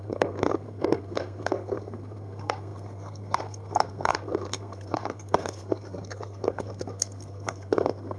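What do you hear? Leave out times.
Wet crushed-chalk paste being scooped with a spoon and chewed close to the microphone.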